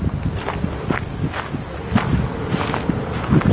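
Irregular footsteps scuffing and crunching on gravel near the microphone, several a second, with a faint steady hum underneath from about halfway in.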